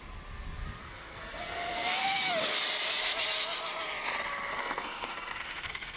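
Arrma Limitless RC speed-run car's brushless electric motor whining past at full throttle. The whine climbs in pitch and loudness to a peak about two seconds in, then drops sharply in pitch and fades as the car goes away.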